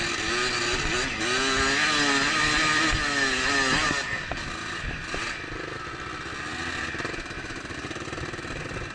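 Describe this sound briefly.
Dirt bike engine running under load on a rough trail, its pitch rising and falling with the throttle.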